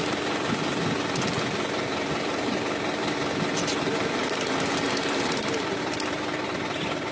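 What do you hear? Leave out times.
Isuzu NPS truck's diesel engine idling steadily, heard from inside the cab.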